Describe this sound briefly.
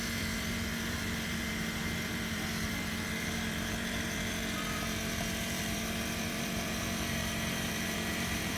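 Small Ryobi 1000 W portable generator engine running.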